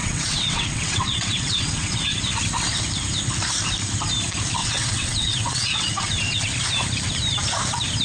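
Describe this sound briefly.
Chickens and chicks: many short, high peeps and chirps, over a low steady rumble.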